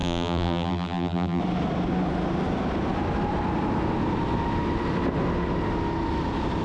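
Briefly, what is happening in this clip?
Racing go-kart at speed, its motor whine rising and falling in pitch as it speeds up and slows, with short high squeals several times.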